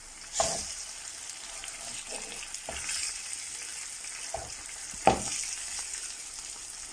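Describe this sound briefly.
Eggs and onions sizzling in a frying pan while a wooden spatula stirs and scrapes through them, with a few short knocks of the spatula against the pan.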